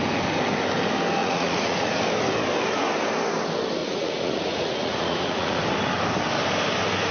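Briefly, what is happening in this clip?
Tractor engines running as tractors set off and drive past one after another, the engine note rising and falling as each goes by.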